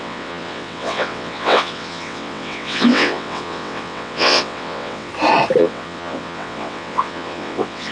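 A pole dipping into shallow water as a wooden boat is poled through a flooded field, giving short splashes and gurgles about once a second, the loudest about two and a half seconds in.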